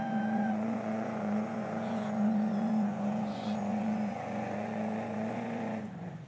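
Diesel pickup engine running hard at full throttle, pulling a weight-transfer sled, holding a steady high-revving note, then falling away sharply near the end as the throttle is released. A short whistle sounds near the start.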